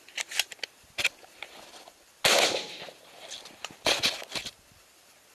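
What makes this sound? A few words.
shotgun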